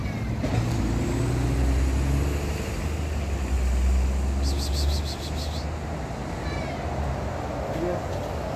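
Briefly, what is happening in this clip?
Steady low rumble of a nearby vehicle engine running, with a cat meowing a few times.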